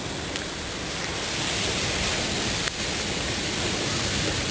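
Steady rushing wash of ocean surf, heaviest in the low rumble, with no calls or voices over it.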